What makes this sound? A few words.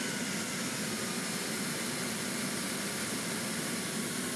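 jet turbine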